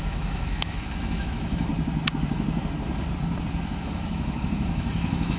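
A motor vehicle engine idling steadily with a low hum, with two sharp clicks, about half a second in and again about two seconds in.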